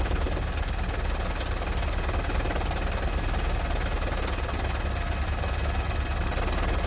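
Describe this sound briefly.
A steady, loud low mechanical drone with a faint high whine, unchanging throughout.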